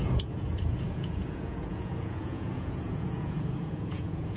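A few light clicks as small parts of an electric iron's thermostat assembly are handled and fitted, over a steady low background rumble.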